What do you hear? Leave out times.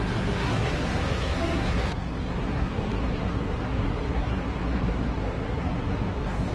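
Heavy rain falling on paving and puddles, a dense steady hiss.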